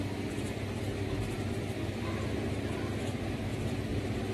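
Pencil scratching faintly on paper while drawing, over a steady low mechanical hum in the room.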